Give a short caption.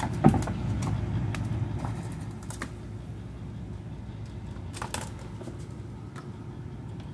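Grey squirrels feeding at close range.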